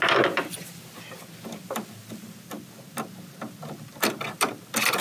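Light, irregular clicks and taps of plastic and metal as a presser foot is handled and fitted at the presser bar of a Janome Skyline 6 sewing machine, with a few quicker clicks near the end.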